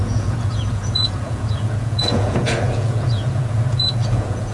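Steady low machine hum, with a short high beep three times.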